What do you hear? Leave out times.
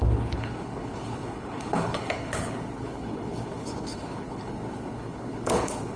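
Handling sounds of paper cut-outs and a card-mounted sheet on a wooden table.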